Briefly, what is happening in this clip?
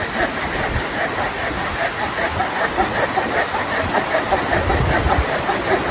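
Red-handled folding hand saw cutting through a piece of firewood, steady back-and-forth rasping strokes of the teeth in the wood.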